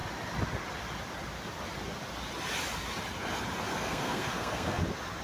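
Sea wind buffeting the microphone over a steady rush of waves, with gusty thumps about half a second in and again near the end.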